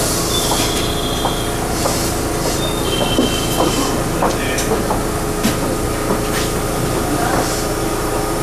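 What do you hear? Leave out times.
Railway noise heard from the cab of a train standing at a station.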